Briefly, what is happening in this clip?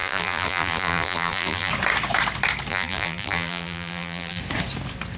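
Small audience clapping.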